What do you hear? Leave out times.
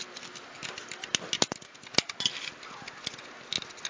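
Plastic clips on a Honda Pilot grille being pried with a plastic trim tool: irregular sharp clicks and snaps as the tabs holding the chrome trim to the grille backing pop loose, with plastic scraping and rattling between them.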